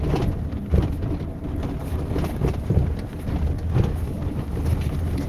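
A car driving over a bumpy dirt road: a steady low rumble from the tyres and engine, with frequent knocks and rattles as it jolts, the hardest about a second in.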